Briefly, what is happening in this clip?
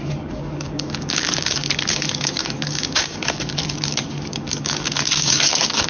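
Foil wrapper of a Pokémon trading-card booster pack crinkling and tearing as it is ripped open by hand.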